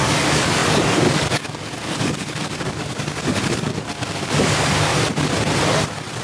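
Wind buffeting the microphone in gusts over the rush of water along the hull of a speedboat under way, with the boat's engine humming steadily underneath.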